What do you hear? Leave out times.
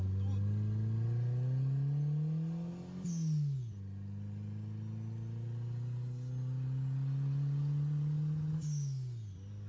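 Turbocharged VW Voyage engine heard from inside the cabin, pulling hard under acceleration.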